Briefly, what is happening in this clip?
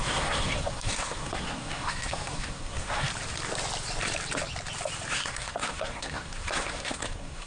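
Plastic bag crinkling in quick, irregular crackles as it is wrapped and tied tight around a PVC pipe joint to seal it against air and water leaks.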